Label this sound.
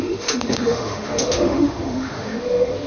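pigeon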